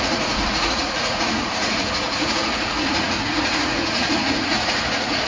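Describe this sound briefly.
Loud, steady mechanical running noise from a motor-driven machine.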